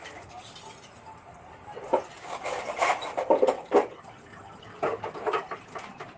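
Dishes and a pot being washed and handled at a kitchen sink: clinking and clattering with splashing water, in two busy spells, the first about one and a half seconds in and the second about four and a half seconds in.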